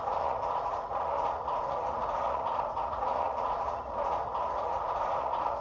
Karls-Aue, Kassel, Deutschland - Kassel, Karlsaue, temporary house, media installation
At a temporary house building made of found material by japanese artist Shinro Ohtake. The sound of a mechanic inside the building that also triggers an electric motor that scratches an amplified guitar. Also to be heard: steps on stones by visitors that walk around the building.
soundmap d - social ambiences, art places and topographic field recordings
Kassel, Germany